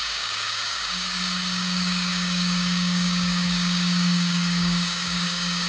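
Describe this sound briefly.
Electric angle grinder running steadily while its disc grinds the steel swing arm of a motorcycle, stripping it bare for repainting.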